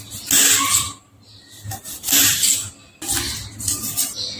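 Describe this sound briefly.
Kitchen knife cutting tomatoes.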